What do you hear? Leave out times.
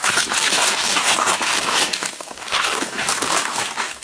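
Water splashing and sloshing in bursts as a muddy plastic toy car is swished and scrubbed by hand in pond water.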